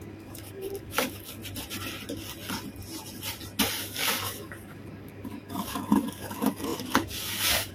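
Cardboard shipping box and its packing tape being torn open by hand, in irregular short rips and longer rustles.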